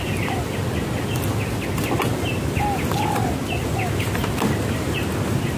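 Birds calling over and over in the background, a short high chirp alternating with a lower rising-and-falling note, and two sharp snaps about two and a half seconds apart as dry bamboo is broken by hand.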